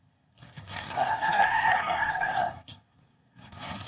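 A rooster crowing once: a single long call of about two seconds. Near the end come short scrapes of a small metal scoop working soil in a tin can.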